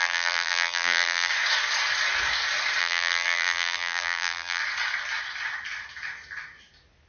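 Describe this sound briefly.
Applause.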